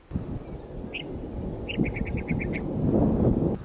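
A low rumbling noise begins suddenly just after the start. A small bird calls over it: one short note about a second in, then a quick run of about seven high notes.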